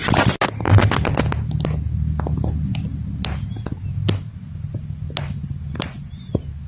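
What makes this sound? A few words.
digging tool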